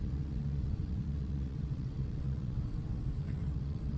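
Crane service truck's engine idling steadily, a low, even sound.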